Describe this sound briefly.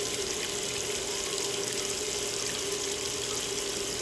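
Water pouring from the fill inlet of a Hotpoint HTW240ASKWS top-load washer into its stainless steel basket and onto the clothes, a steady splashing rush over a steady hum as the washer fills.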